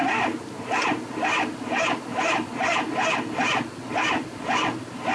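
Ford 6.0 Power Stroke diesel cranking slowly on the starter without starting, with a click as the starter engages and then a heavy pulse about three times a second. The cranking does not sound right: something is dragging the engine, which the technician traces to a seized AC compressor.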